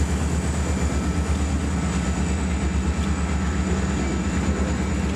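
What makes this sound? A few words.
freight train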